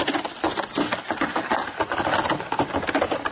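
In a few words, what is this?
cat scratching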